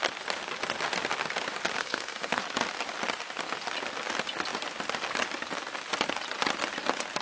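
Steady drizzle on a nylon hammock tarp overhead, heard as a dense, even run of small drop taps.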